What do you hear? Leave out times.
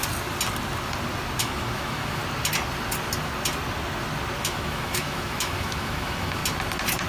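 Light, irregular ticking clicks.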